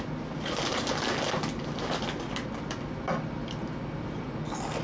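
Crunching of crispy broad-bean snacks being chewed, with crinkling of the snack bag. There is a quick cluster of crunches about a second in and one sharp, loud crunch a little after three seconds.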